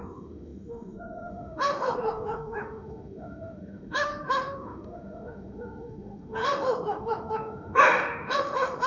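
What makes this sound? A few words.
dog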